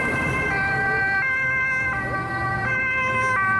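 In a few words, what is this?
siren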